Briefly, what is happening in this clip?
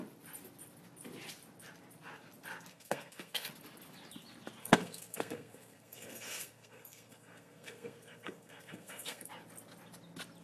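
Australian Shepherd dog making soft whines and breathing sounds, with a scatter of sharp clicks and knocks.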